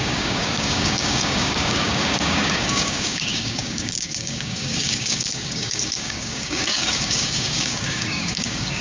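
A crow pecking at nut pieces on a person's denim-covered knee: irregular sharp taps and crackles a second or more apart.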